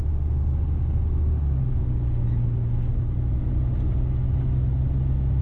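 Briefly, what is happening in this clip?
Western Star truck's diesel engine running under way, heard inside the cab: a loud, steady low drone whose pitch steps down and up a few times as it drives.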